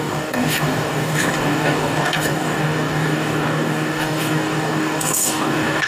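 Light metallic taps and clinks as an aluminium speed square is set down and shifted on hardwood boards, over a steady machine hum. Near the end a loud running woodworking machine with a high whine takes over abruptly.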